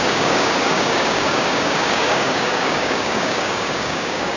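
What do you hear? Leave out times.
Sea water rushing steadily along the hull of a cruise ship under way.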